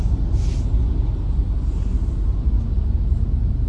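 Steady low rumble inside a car's cabin while it sits in heavy traffic, with no clear change.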